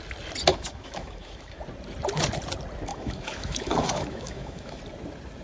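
Water slapping against a boat's hull, with wind rumbling on the microphone and a few sharp knocks.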